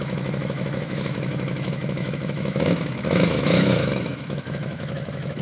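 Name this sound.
ATV engine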